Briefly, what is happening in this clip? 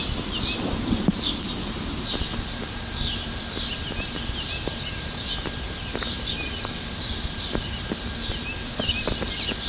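Forest ambience with small birds chirping: many short, high chirps scattered throughout.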